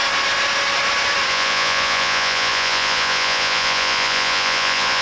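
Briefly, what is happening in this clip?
HGLRC 1104 7500kv brushless motors spinning Gemfan 3018 propellers on a 3-inch FPV micro quadcopter in steady cruising flight, picked up close by the onboard camera: a steady whine in several pitches over a rushing hiss, wavering only slightly in pitch with the throttle.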